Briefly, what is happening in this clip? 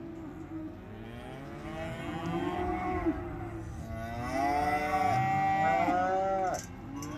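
Several cattle mooing over one another, their calls overlapping.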